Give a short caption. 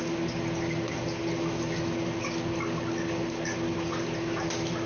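Four-week-old Pomeranian puppy lapping soft mush from a plastic spoon: small, irregular wet smacking clicks.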